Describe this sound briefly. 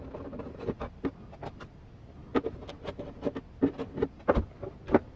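Small hard plastic kit parts clicking and rattling together as they are picked up and handled on a desk, with scattered sharp clicks and a few short stretches of rattling.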